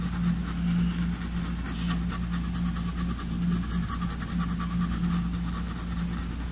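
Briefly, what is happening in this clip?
Paintbrush bristles rubbing and dabbing on fabric stretched in an embroidery hoop: many quick, light scratchy strokes as spots of acrylic paint are worked onto the cloth. A steady low hum runs underneath.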